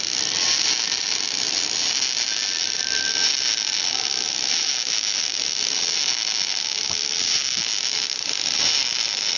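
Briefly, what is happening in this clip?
Welding arc of an automatic wire-fed orbital pipe welder crackling steadily as it runs a weld around a large-diameter steel pipe.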